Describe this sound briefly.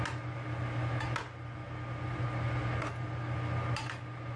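Fried rice with diced sausage sizzling in a stainless steel skillet while a spatula stirs and scrapes it.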